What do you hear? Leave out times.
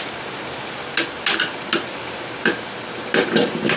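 Irregular small clicks and taps of a screwdriver working the screws out of an Epson HX-20's LCD module, the tip knocking on the plastic case and the small metal screws being handled and set down.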